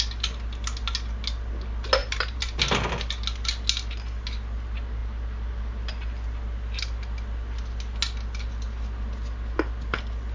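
Plastic measuring spoons clicking against each other on their ring and scraping in a glass spice jar as dry mustard is scooped out: a run of light clicks, a short scrape about two and a half seconds in, then a few scattered taps. A steady low hum runs underneath.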